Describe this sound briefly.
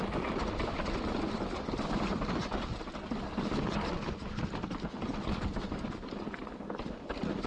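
Mountain bike riding fast down rocky singletrack: tyres rumbling and crunching over stone and gravel, with the bike rattling and clattering over rocks and wind rushing over the handlebar-mounted camera's microphone.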